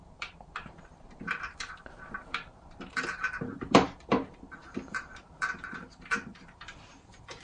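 Small clicks, taps and rubbing of plastic parts being handled as a circuit board is lined up and pressed into a plastic model shell, with one sharper knock about three and a half seconds in.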